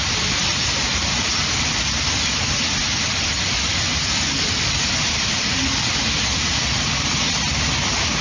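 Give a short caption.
Steady low city traffic rumble under a dense high-pitched din, the massed chattering of a huge winter roost flock of starlings, growing slightly louder.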